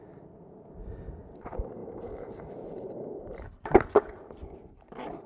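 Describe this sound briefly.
Skateboard wheels rolling on rough concrete, broken by sharp clacks of the board hitting the ground.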